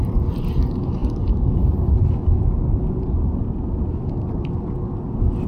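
Low, uneven rumble of wind and handling noise on a body-worn camera's microphone, with a couple of faint clicks.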